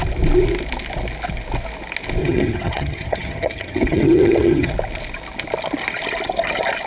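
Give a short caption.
Underwater sound picked up through a GoPro housing: a steady hiss peppered with faint scattered clicks, with low rumbling surges of water moving around the camera.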